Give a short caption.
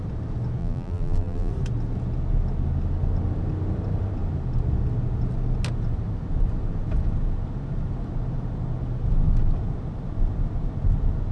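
Ram 1500 pickup heard from inside the cabin: a low, steady engine and road rumble.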